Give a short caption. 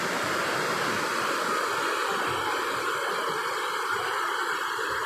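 Water rushing down wide terraced waterfall cascades: a loud, steady roar.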